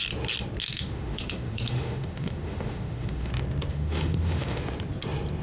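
A screwdriver turning and tightening the cylinder latch thumb piece nut of a Smith & Wesson Model 29 revolver: quick metal-on-metal scrapes, about four in the first second, then fainter scattered ticks as it seats.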